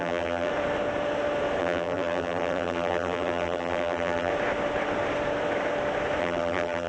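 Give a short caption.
Electric motor and propeller of a small FPV plane running at steady throttle: a constant hum with slight dips in pitch, over wind rush on the onboard camera's microphone.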